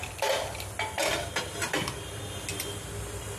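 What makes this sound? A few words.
pressure cooker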